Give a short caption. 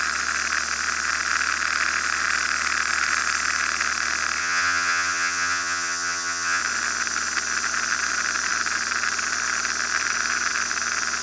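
Steady cabin noise of a Van's RV-9A light aircraft in cruise flight: engine, propeller and airflow blend into an even hiss with a faint low hum underneath.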